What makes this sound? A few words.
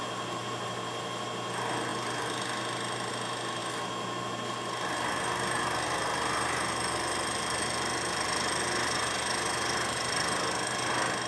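milling machine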